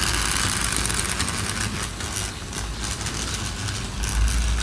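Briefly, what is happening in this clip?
Märklin model of a DB class E63 electric locomotive with a train of wagons running on metal M-track.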